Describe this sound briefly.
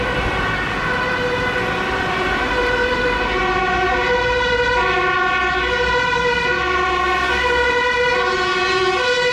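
Two-tone siren of a MAN fire engine passing, alternating between a high and a low note over engine rumble.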